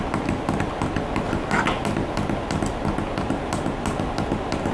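Rapid, irregular light taps and clicks, several a second, like fingers tapping on a desk or keys.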